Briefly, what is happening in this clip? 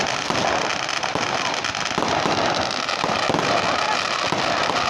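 Aerial fireworks display.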